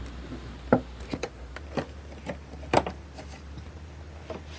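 Clear plastic cake box being handled and opened, giving a string of light plastic clicks and knocks, the sharpest about a second in and about three seconds in.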